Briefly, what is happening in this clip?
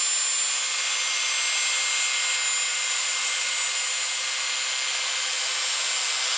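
Angle grinder fitted with a wire cup brush, running against a bicycle frame tube to strip paint and rust, with a steady motor whine under the scraping. The sound shifts abruptly a few times.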